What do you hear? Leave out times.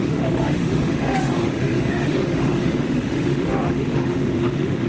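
Steady cabin roar of an easyJet airliner in flight, the even rush of engines and airflow heard from a window seat, with other passengers talking indistinctly in the background.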